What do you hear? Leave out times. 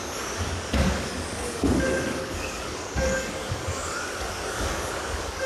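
Electric radio-controlled model trucks racing on an indoor carpet track: high motor whines rising and falling, with sharp clatters from the trucks landing and hitting the track edges.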